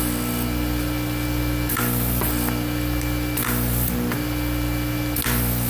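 Steady hum of a modified aquarium pump working as a vacuum and pressure source, with several sharp clicks every second or two from a small 2-way coffee-maker solenoid valve converted to 3-way, switching as its lead is touched to the terminal.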